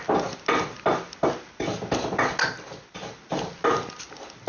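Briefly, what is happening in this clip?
Small dog's claws clicking and scrabbling on a tile floor in quick irregular runs of sharp clicks and knocks as it plays with a plush toy.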